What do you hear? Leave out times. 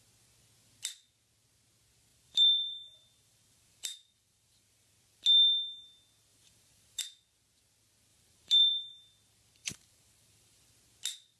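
S.T. Dupont Ligne 2 lighter lid flipped open and shut again and again.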